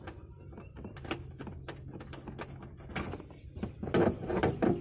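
Handling noise of a thin electrical wire being pulled and routed against a car's body panel: scattered light clicks and scrapes, then a few louder knocks and rustles about four seconds in.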